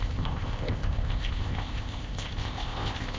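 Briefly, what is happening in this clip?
Wind buffeting the microphone in a steady low rumble, with water lapping and trickling against shoreline rocks and scattered small splashes.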